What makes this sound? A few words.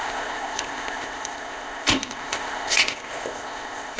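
axe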